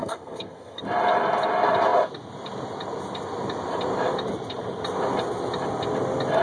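Road and engine noise inside a truck cab driving on a rain-soaked interstate, with light ticks repeating at a steady pace. A louder stretch about a second in lasts about a second.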